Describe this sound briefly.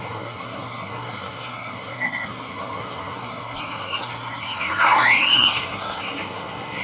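Killer whale calls: scattered short whistles that rise and fall in pitch over a steady hiss.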